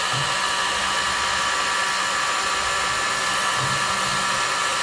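Electric heat gun running steadily, a constant whir of its fan and heater blowing hot air.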